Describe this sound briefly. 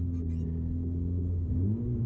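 Turbocharged four-cylinder car engine heard from inside the cabin: idling with a couple of short blips.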